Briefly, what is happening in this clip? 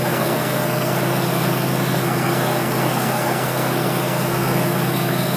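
Diesel train's engine idling with a steady hum while the train stands at the platform, with voices of a crowd in the background.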